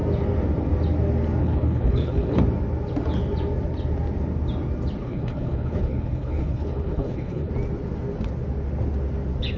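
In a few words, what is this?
bird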